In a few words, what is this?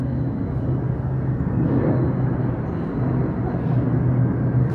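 ambience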